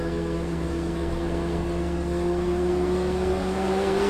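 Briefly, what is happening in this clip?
Lancia Stratos's Ferrari Dino V6 engine pulling hard under acceleration, its pitch rising slowly and steadily.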